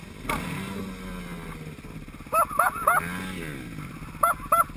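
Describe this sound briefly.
Suzuki RM-Z 450 four-stroke single-cylinder dirt bike engine revving up and down as it is ridden along a trail and through a water hole, heard from the rider's helmet camera.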